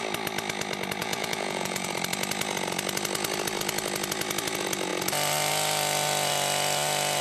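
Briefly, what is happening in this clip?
Holzfforma G660 two-stroke chainsaw making a felling cut in a standing tree.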